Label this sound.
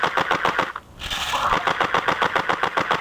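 airsoft gun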